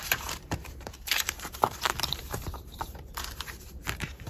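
Planner paper inserts and plastic pages being handled, giving a run of small crinkles, rustles and light clicks.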